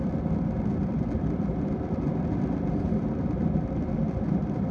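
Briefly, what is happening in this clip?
Airbus A321 jet engines and rushing airflow running steadily at climb power during the climb-out after takeoff, heard inside the cabin as a loud, even drone with a low rumble and a faint steady hum.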